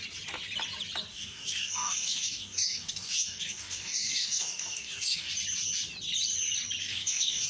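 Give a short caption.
Aseel chicks peeping in a dense, continuous chorus of high chirps, with a few short lower calls mixed in.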